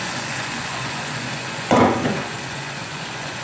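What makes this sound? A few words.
pouring liquid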